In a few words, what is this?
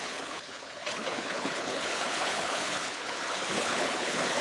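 river water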